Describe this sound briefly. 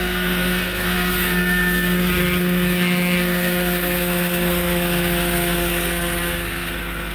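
Electric Bo 105 superscale 800 model helicopter in flight, its Hacker electric motor and about 1.5 m main rotor giving a steady humming whine.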